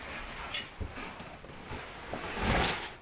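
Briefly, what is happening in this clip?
Coats on hangers dropped in armfuls onto a bed: soft rustling of fabric and light knocks.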